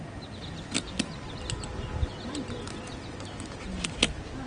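Small fish being scaled and cut on a boti, a curved blade fixed upright on a footboard. Several sharp scraping clicks, the loudest a little over three and a half seconds in, with faint bird chirps behind.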